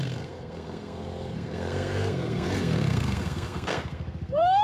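Dirt bike engine revving up, its pitch climbing as the rider accelerates into a wheelie, with a sharp click just before the end. Then a person's loud, drawn-out excited shout.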